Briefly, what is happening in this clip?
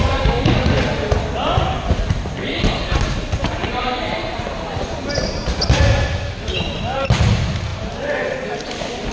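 Dodgeballs thrown during play, hitting players.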